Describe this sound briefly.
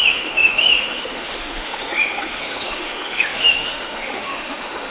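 A chorus of small songbirds chirping and singing, many short quick notes overlapping, over a faint steady hiss of outdoor background noise.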